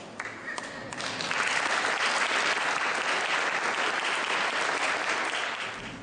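Audience applauding: a few scattered claps at first, building into full applause about a second in, then fading near the end.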